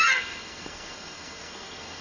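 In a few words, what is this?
bird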